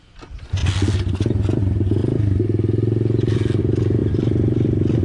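Warmed-up SSR pit bike's small single-cylinder four-stroke engine idling. It comes in loud about half a second in, with some clatter at first, then settles into a steady, fast, even firing beat.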